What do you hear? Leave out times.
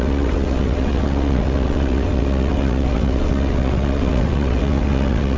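Engine of a small open vehicle running steadily, with an even, unchanging drone.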